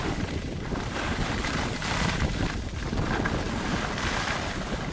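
Wind buffeting the microphone of a skier moving downhill, a steady low rumble. Over it, the hiss of skis sliding and scraping on packed snow swells every second or so with the turns.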